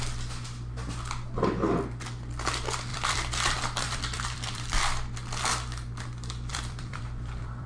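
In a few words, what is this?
card pack wrapper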